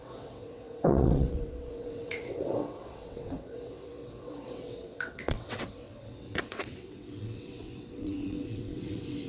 Sound effects > Other
Water drops
23s water dripping sound
dripping, water, drop